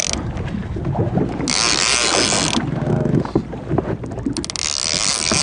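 Heavy conventional fishing reel under load from a hooked fish, the drag giving line in three short buzzing runs with small mechanical clicks between them.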